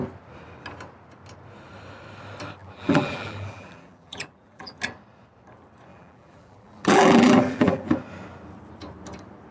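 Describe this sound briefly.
Handling noises from setting up a chainsaw mill: its metal guide rail and brackets knocked, slid and scraped against a cedar log and wooden blocks, in irregular bursts.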